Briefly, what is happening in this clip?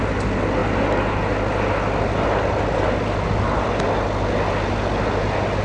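Steady engine rumble under a broad, even roar, with a constant low hum and no clear rise or fall.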